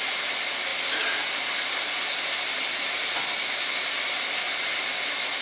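Steady, even hiss of room background noise, with nothing else standing out.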